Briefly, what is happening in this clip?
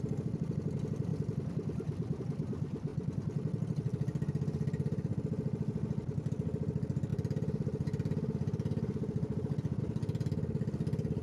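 Small engine of a motorized outrigger boat running steadily under way.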